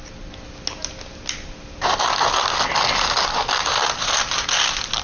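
Scissors cutting through a dry sheet of gimbap laver (roasted seaweed), a crisp crunching cut about three seconds long that starts near the middle. Before it, a few light clicks and crinkles.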